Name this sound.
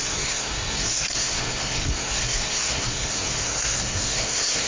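ambience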